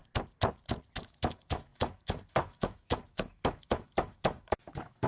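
Wooden pestle pounding red chillies and garlic in a large wooden mortar: steady, even thuds, about three to four strokes a second.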